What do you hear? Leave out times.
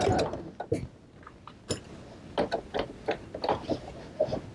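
Brother domestic sewing machine stitching through layers of upholstery canvas in stop-and-go runs.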